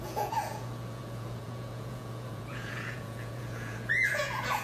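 A baby giggles briefly near the start, and about four seconds in comes a loud high squeal that slides down in pitch, over a steady low hum.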